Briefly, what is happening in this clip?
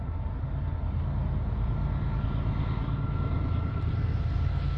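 Wind buffeting the microphone in a heavy low rumble.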